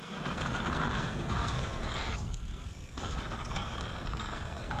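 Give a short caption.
Mountain bike riding fast down a dirt trail: wind rushing over the action-camera microphone with low rumble and rattle from the tyres and bike.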